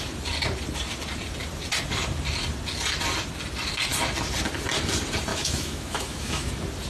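Small craft scissors snipping the patterned paper glued to an envelope flap, trimming it flush with the edge: a run of faint, irregular snips, roughly one a second.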